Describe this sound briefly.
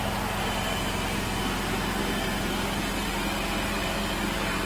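Carpet extraction wand drawing water and air out of a carpet, a steady hissing suction. The sound breaks off and changes character at cuts between shots.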